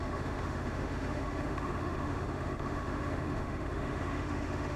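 Ducati Monster 821's 821 cc L-twin engine running steadily at low speed on the move, with no rise or fall in revs.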